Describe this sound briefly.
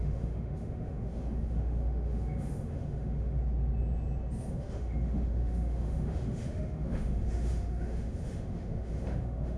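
Taiwan Railways EMU500 electric commuter train running along the line.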